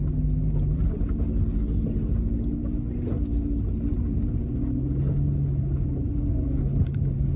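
Non-turbo five-cylinder engine of a lowered Volvo running at low revs, its pitch shifting slightly, over a steady low rumble as the car crawls down a rutted dirt track, with a few light knocks.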